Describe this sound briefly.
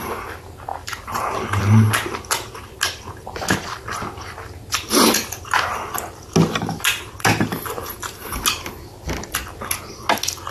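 Close-up mouth sounds of a person chewing a mouthful of spicy beef soup with glass noodles: irregular wet smacks and clicks.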